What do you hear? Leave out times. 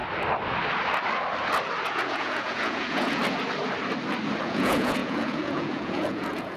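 Jet noise from a Eurofighter Typhoon's twin EJ200 turbofans.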